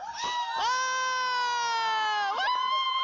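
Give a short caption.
Loud, high-pitched cheering cries. One long held note sinks slightly.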